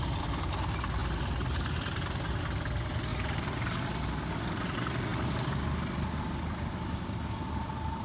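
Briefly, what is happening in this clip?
Two Class 20 diesel locomotives running under power, their English Electric engines throbbing deeply.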